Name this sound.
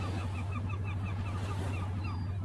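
gulls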